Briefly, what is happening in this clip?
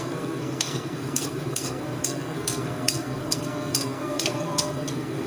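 Breaded chicken pieces deep-frying in hot oil in a metal wok on a low flame: a steady sizzle, with frequent sharp ticks and clinks from a perforated metal spoon against the pan as the pieces are turned.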